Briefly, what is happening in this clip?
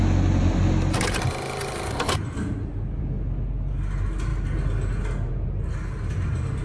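Steady hum of a ventilation system.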